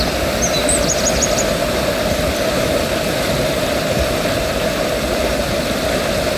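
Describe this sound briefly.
Steady rushing of a fast-flowing river.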